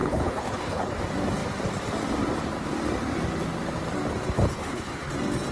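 Quad bike (ATV) engines running steadily at low speed, with one sharp knock about three-quarters of the way through.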